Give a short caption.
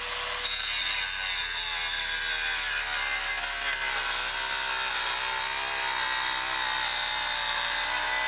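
MK electric wet tile saw, retrofitted as a co-action prototype, running while its blade cuts through a large tile. It makes a steady motor whine whose pitch wavers slightly as the cut is fed.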